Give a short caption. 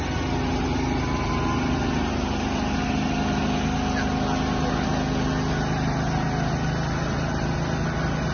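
Diesel engines of an asphalt paver and a double-drum roller running steadily.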